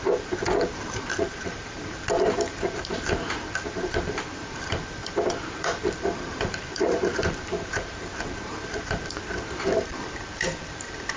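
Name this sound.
file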